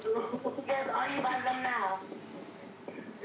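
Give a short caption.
Voices on a recorded emergency phone call being played back, too indistinct for any words to be made out.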